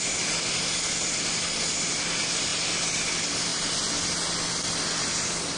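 Hot air rework station blowing a steady hiss of hot air through its nozzle onto an SSD's main controller chip, a dry reflow without flux or paste at 350 °C. A faint steady low hum runs underneath.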